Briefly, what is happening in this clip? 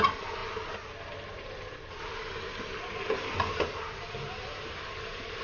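Beef pieces sizzling in hot ghee in an aluminium pressure-cooker pot, being browned. A steel ladle stirs them, scraping and clicking against the pot now and then.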